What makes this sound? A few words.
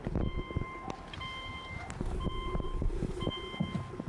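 car warning chime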